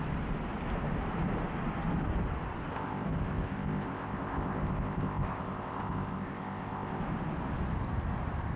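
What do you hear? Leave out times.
Steady rumble of a bicycle ride: tyre noise on the pavement mixed with wind buffeting the microphone.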